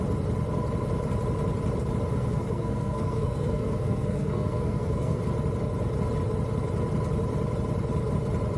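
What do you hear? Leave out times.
Steady running noise of a moving vehicle: a constant low rumble with a thin, even whine above it, unchanging throughout.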